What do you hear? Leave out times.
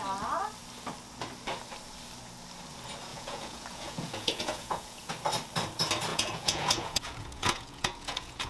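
Food-shop kitchen work: utensils, pans and trays clinking and knocking many times over a steady low hum of kitchen equipment, with a light sizzling hiss.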